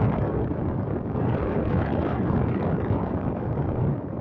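Steady rumble of a bicycle ride through a road tunnel: wind on the microphone mixed with road and traffic noise echoing off the tunnel walls.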